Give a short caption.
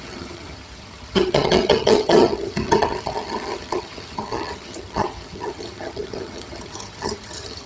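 Hand-forged swan neck gouge cutting shallow scoops in a wooden board.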